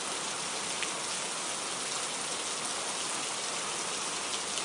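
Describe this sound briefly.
Steady hiss of rain falling on a truck's windshield and cab, heard from inside the cab while driving on a wet highway.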